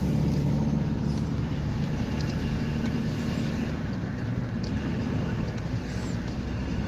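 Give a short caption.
Car driving on a paved road, heard from inside the cabin.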